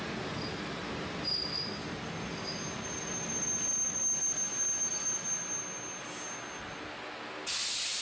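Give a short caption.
Shin-Keisei 200 series nose-suspended-motor electric train braking to a stop, heard from the cab.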